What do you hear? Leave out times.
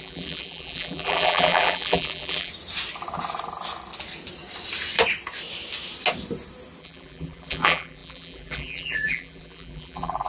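Small birds chirping in short, scattered calls.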